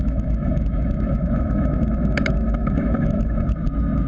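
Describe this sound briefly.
Steady wind noise over a GoPro Hero 3 mounted on a mountain bike descending fast on a paved road, mixed with the rumble of the tyres on asphalt. A few faint clicks come through, and the level holds the same throughout.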